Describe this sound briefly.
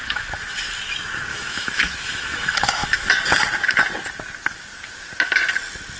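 BMX bike riding over concrete skatepark ramps.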